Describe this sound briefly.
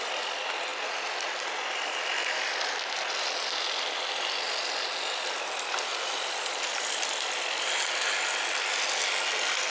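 N-gauge model tram (Tomytec Hankai Mo161-class) running on the layout track: a steady small-motor whir and wheel hiss, with a few light clicks.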